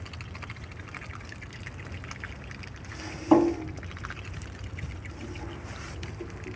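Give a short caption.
Ducks dabbling and drinking in shallow water on the floor: faint, wet, scattered clicking and dripping of their bills in the water.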